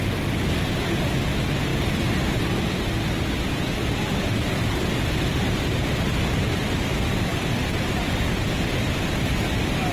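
Steady, loud rush of water from Niagara's Horseshoe Falls, heard close to the base of the falls.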